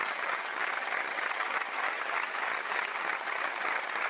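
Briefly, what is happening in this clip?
A large seated audience applauding: dense, steady clapping that holds at one level without a break.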